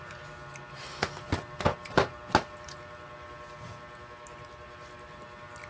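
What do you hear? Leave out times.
Close-miked eating and handling sounds: scattered sharp clicks and taps.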